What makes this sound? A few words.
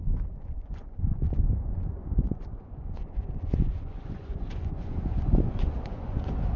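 car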